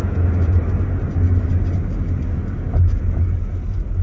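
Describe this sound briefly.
Car driving, heard from inside: a steady low rumble of engine and tyres on the road.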